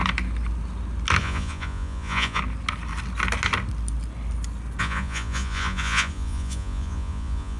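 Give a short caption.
Thin slate pencils clicking and clattering against each other and the floor as they are handled, in several short bursts.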